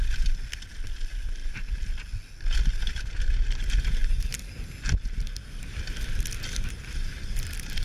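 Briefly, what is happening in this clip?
An Intense 951 downhill mountain bike ridden fast down a rough dirt and rock trail: wind rushing over a GoPro's microphone and knobby tyres on loose dirt.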